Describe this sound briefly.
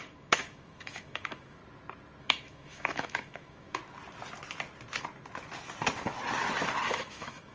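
Paperboard box and plastic packaging being handled: stretches of rustling and scraping, with many separate sharp clicks and taps of plastic in between.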